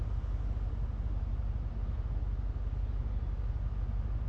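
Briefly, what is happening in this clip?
A vehicle engine idling steadily: an even low rumble.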